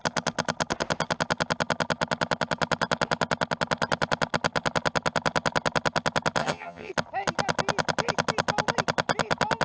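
Paintball marker firing in a rapid, even stream of about twelve shots a second, heard close from a camera mounted on its barrel. The stream stops briefly about six and a half seconds in, with one lone shot, then resumes.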